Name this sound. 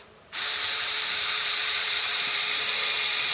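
electric motor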